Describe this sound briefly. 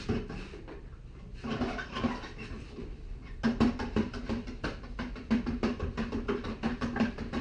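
Rapid, scratchy scrubbing and rubbing of a broomed-out wire rope end being washed in degreaser.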